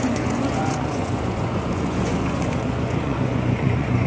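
A vehicle engine running close by over steady traffic noise, with wind on the microphone; it grows a little louder near the end.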